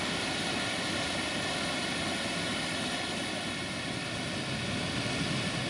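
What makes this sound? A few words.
flowing water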